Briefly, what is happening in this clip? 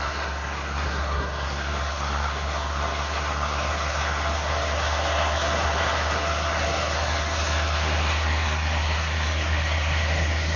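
Heavy diesel truck engines idling with a steady low rumble.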